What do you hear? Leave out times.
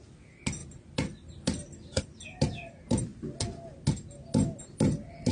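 Handling sounds at a stone grinding slab (sil-pata) and a steel plate.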